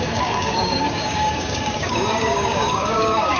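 Busy street ambience with background voices talking and a steady hum of outdoor noise. There is one sharp knock just after the start.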